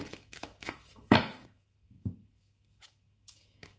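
A deck of oracle cards being shuffled by hand: a quick run of crisp card snaps, with one louder slap of the cards about a second in, then only a few faint clicks.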